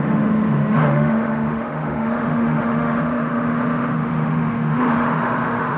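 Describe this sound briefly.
A loaded logging truck's engine runs as the truck comes nearer, growing steadily louder.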